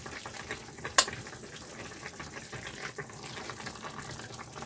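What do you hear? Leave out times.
Metal spoon clinking against a stainless steel pot and a bowl while soup is served, with broth splashing and dripping between the clinks.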